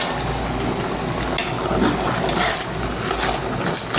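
Large aluminium pot of crabs simmering in coconut milk, a steady hiss with small clicks as the crabs are shifted and stirred with a ladle. One short loud noise comes near the end.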